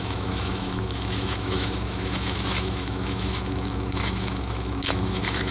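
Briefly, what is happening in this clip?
Bubble wrap being crinkled and peeled off a small USB charger by hand, with a few sharp crackles.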